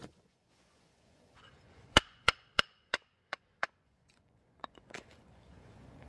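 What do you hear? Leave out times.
Kindling being split with a blade on a wooden chopping block.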